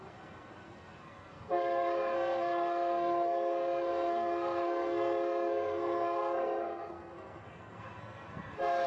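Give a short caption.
Air horn of a Union Pacific GE AC6000CW locomotive sounding several notes at once as the train nears a grade crossing. There are three long blasts, a short one.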